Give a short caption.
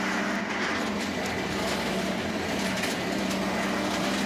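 Yard tractor's diesel engine running while driving, heard from inside the cab, with knocks and rattles from the empty trailer.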